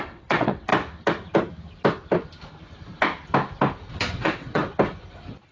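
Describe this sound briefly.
Hammer blows on wood, knocking the joints of a wooden bench frame together.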